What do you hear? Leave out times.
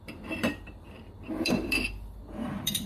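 Kitchen clatter: scattered clinks and knocks of utensils and food containers being handled on a countertop.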